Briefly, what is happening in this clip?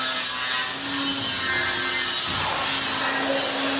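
1995 Guifil PE2560 66-ton CNC hydraulic press brake cycling empty, with no part in the dies. It runs with a steady hiss and a hum that comes and goes, and several knocks as the ram strokes and returns.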